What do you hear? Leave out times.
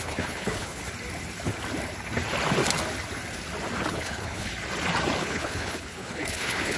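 Wind buffeting the microphone over river water lapping against the fishing boats, with a few light knocks.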